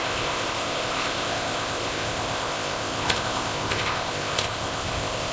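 Steady whirring hiss of a fan, with three faint light clicks past the middle as a cat paws at a pen lying on top of a computer tower.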